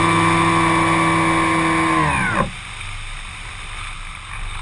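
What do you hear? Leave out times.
RC flying wing's motor and propeller running steadily.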